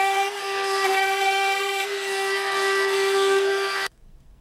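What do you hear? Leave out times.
Handheld router running at full speed, its bit cutting a curved edge through a thin board: a steady high whine over the cutting noise.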